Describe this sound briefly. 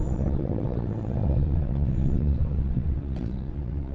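Low, steady outdoor rumble of wind and distant engines.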